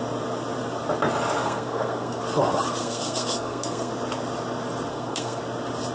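Hands patting and rubbing alcohol-based aftershave splash onto a freshly shaved neck and face: soft skin-on-skin rubbing with a few sharp pats, over a steady low hum. A man lets out a short "oh" about two and a half seconds in.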